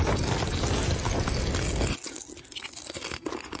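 Loud crackling crunch with a deep rumble for about two seconds, cutting off suddenly, followed by softer scattered crackles and clicks.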